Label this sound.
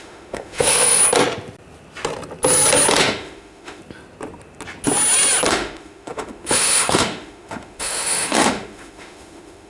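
power drill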